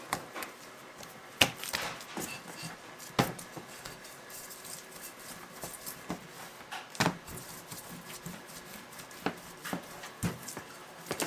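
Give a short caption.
Wooden rolling pin working stiff bagel dough on a stainless steel counter: irregular knocks and thumps of the pin and dough on the steel, some sharper than others. A faint steady tone hums underneath.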